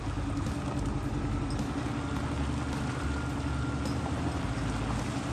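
Large Caterpillar mining wheel loader's diesel engine running with a steady drone.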